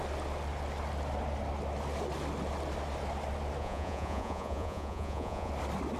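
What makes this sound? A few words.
sea waves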